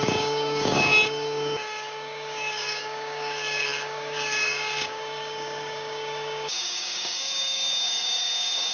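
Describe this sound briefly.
Woodworking machines cutting pallet wood.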